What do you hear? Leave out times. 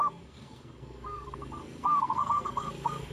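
Zebra doves (perkutut) cooing.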